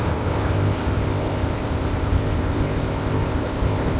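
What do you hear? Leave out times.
New Lennox central air conditioner's outdoor condenser unit running: a steady, even hum from the compressor with the rush of the condenser fan.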